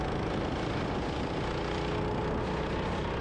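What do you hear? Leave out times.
Go-kart engine running hard.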